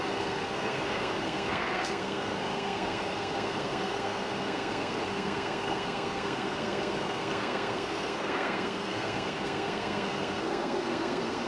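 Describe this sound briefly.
Steady, loud cabin noise inside an Isuzu route bus: a constant hum with a high whine above it, broken by several brief hisses.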